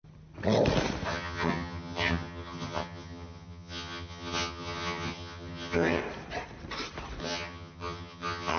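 A dog panting and snuffling in short, irregular bursts while it plays, with a louder huff about five and a half seconds in. Near the end a low steady hum and a run of short repeated calls come in.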